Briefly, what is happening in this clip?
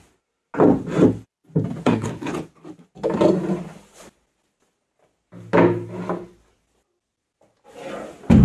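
About six separate short wooden scraping and sliding sounds, with silent gaps between them, as things are handled and moved on plywood storage shelves.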